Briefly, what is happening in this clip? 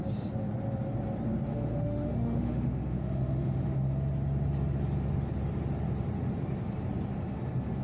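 Inside a Scania Omnilink city bus under way: steady low engine and road rumble.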